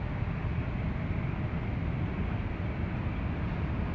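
Steady jet engine noise: a broad rush over a low rumble.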